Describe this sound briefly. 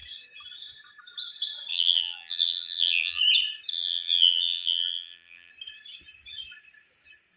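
Birds chirping and singing, a busy mix of short chirps and quick rising and falling whistles.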